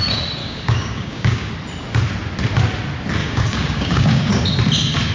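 Basketball bouncing on the gym floor, a series of irregular thumps from players dribbling, with short high squeaks from sneakers on the court, the clearest near the end.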